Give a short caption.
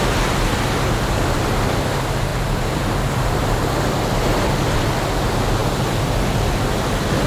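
Water rushing and churning in a tour boat's wake, with wind and a steady low engine hum.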